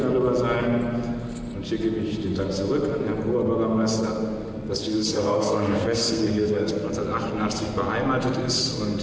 osnabrück, kunsthalle dominikanerkirche, emaf vern - osnabrück, kunsthalle dominikanerkirche, rede
ausschnitt aus eröffnungsrede zum emaf festival 2008
project: social ambiences/ listen to the people - in & outdoor nearfield recordings
kunsthalle dominikanerkirche, hasemauer